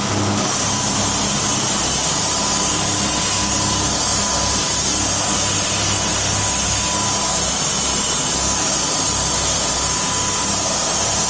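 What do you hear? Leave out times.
Motor cruiser's engines running flat out at about 14 knots, a steady drone under the constant rush of water and wind around the hull, heard from inside the cabin.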